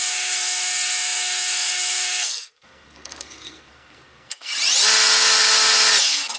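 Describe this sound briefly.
Metal lathe running while a twist drill held in the tailstock bores into a spinning brass rod: a steady machine whine with several fixed tones, in stretches that start and stop abruptly.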